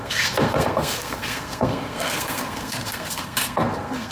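Sharp metallic clicks and clinks, about six of them at uneven intervals, as a hand tool and a spring clamp knock against the joint of a titanium exhaust pipe while the clamp is being hooked into place.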